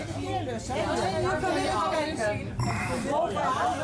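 Overlapping voices of passengers chattering in a train carriage, over a low steady hum.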